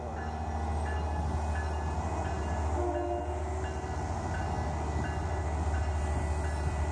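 Steady low rumble of a TriMet WES diesel commuter train. Over it, a level-crossing warning bell dings evenly, a little under twice a second.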